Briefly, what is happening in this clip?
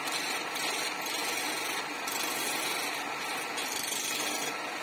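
Wood lathe spinning a wooden blank while a round-nose chisel ground from an old planer blade cuts into it: a loud, steady scraping hiss over the machine's hum.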